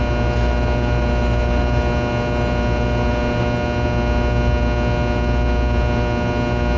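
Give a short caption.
Steady electrical hum with a buzzy stack of overtones.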